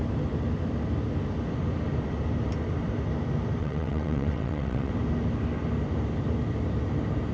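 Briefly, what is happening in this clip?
Steady cabin noise inside an Airbus A319-111 seated by the wing during the climb-out: the even rush of air and the drone of its CFM56 engines, with a steady low hum under it.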